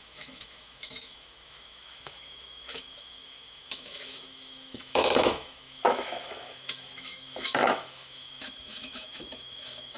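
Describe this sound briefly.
A screwdriver working the screw out of a brass hinge on a nautical clock's bezel: scattered small metallic clicks and scrapes, with four louder clanks of metal on brass spread through the stretch.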